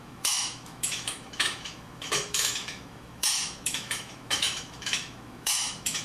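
Click-type torque wrench breaking over on a car's wheel lug nuts, rechecking them at 100 lb-ft so that no nut was left on a false click. Three sharp clicks, a couple of seconds apart, each followed by a few lighter metallic clinks of the wrench and socket.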